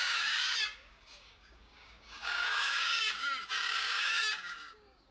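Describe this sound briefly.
Macaw parrot screeching: two loud, harsh screams.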